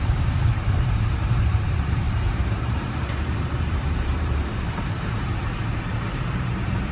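Car driving along an unpaved dirt road, heard from inside the cabin: a steady low rumble of engine and tyres that eases slightly a few seconds in.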